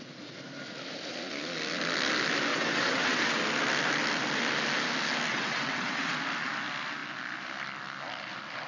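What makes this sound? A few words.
motorcycle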